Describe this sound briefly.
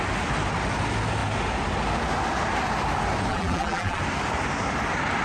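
City street traffic: cars driving past with steady engine and tyre noise.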